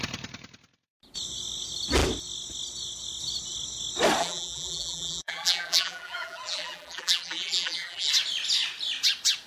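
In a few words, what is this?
birds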